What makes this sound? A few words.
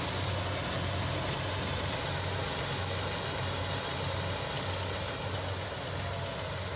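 combine harvester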